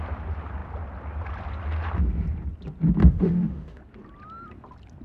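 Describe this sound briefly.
Net being hauled by hand over the side of a rowboat: water splashing and dripping, with the wet net and trout knocking against the boat and wind rumbling on the microphone.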